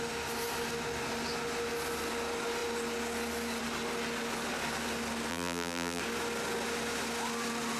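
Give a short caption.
Gondola lift running: a steady mechanical hum carrying a constant low whine.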